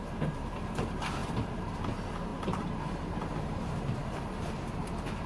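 Bus engine running, heard from inside the cabin of a double-decker, with a steady low hum and frequent light rattles and knocks from the bus's fittings.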